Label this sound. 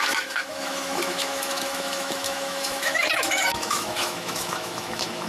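treadmill parts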